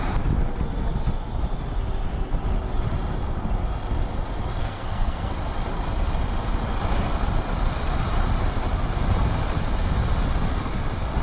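Steady wind rush on the microphone and road noise from a KTM 390 Adventure X motorcycle being ridden at road speed.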